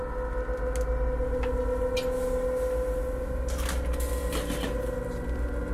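A steady droning hum over a low rumble, with a few sharp clicks and a clatter about three and a half to four and a half seconds in as a glass lid is set onto a stainless steel stockpot.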